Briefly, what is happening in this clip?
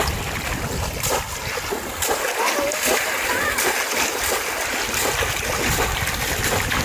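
Water splashing as a boy runs and wades through shallow water, plunging a bamboo polo fish trap down into it and lifting it out again; a continuous, uneven sloshing with many sharp splashes.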